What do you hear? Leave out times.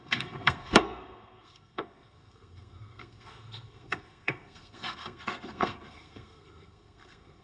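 Hand tools and metal rear-suspension parts knocking, clicking and scraping in irregular clusters while a coil spring is compressed and removed.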